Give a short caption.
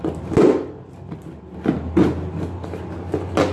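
A knife stabbing and cutting through packing tape on a cardboard shipping box, with irregular scrapes, taps and knocks as the cardboard flaps are worked open.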